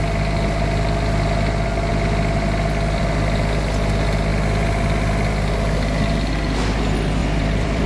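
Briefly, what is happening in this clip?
Onan Quiet Diesel 7500 RV generator, its Kubota diesel engine running at a steady constant speed with an even hum.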